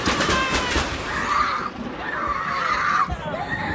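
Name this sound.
thunder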